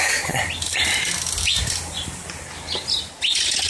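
A short laugh, then a quiet stretch with a few faint bird chirps, and a brief rustle near the end.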